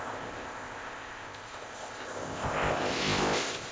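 Ocean surf: a steady wash of water noise that swells into a louder wave about three seconds in, then eases off.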